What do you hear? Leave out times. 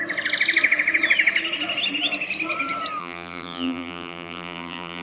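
Birdsong-like chirps, arching whistles and fast trills over faint steady low tones.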